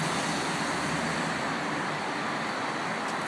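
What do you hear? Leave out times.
Steady city street traffic noise.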